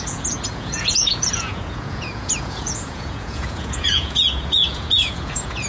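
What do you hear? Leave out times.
Several small songbirds in a mixed finch and softbill aviary chirping and calling: many short, high chirps scattered throughout.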